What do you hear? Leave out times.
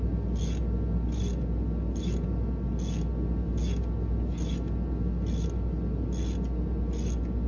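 Ratchet handle with a 3/4-inch socket cranking the forcing screw of a harmonic balancer puller to draw the pulley off a Ford 5.4L V8, its pawl giving one short bright click per stroke.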